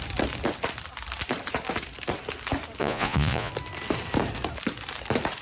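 Fireworks and firecrackers going off all around in a dense, irregular run of sharp cracks and pops, several a second, with one louder bang about three and a half seconds in.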